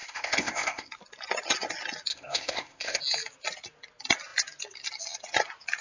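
Crinkling and tearing of a plastic trading-card pack wrapper as it is pulled open by hand: an irregular run of crackles and sharp clicks.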